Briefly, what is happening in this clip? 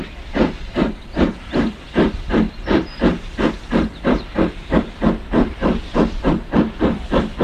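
Steam locomotive 51456, an ex-Lancashire & Yorkshire Railway 0-6-0 saddle tank, pulling away with a passenger train: a steady rhythm of exhaust chuffs that gradually quicken and grow louder as it comes closer.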